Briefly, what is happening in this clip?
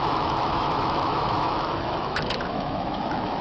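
Heavy rain pelting a car's roof and windshield, heard from inside the car, mixed with the car's engine and tyres on the flooded road.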